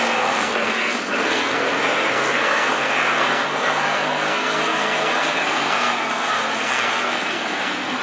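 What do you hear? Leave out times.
A pack of street stock race cars running flat out around a paved oval, their engines rising and falling in pitch as they pass and power out of the turns, loud and continuous.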